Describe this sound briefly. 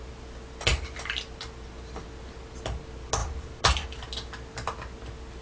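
A thin stick punching holes in the foil lids of small yogurt-drink bottles, one bottle after another.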